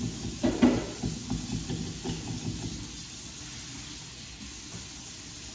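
Water running from a kitchen tap into a sink to make dishwater, a steady hiss with a clatter of dishes about half a second in.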